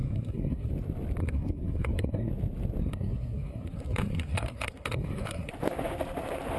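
Mountain bike riding fast down a rough dirt singletrack: a steady low rumble of tyres and wind on the camera microphone, with sharp rattles and clicks from the bike jolting over rocks that come thickest in the last few seconds.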